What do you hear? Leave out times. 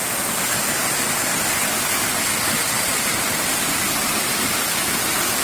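A waterfall cascading down a rocky slope: a steady, even rush of falling water.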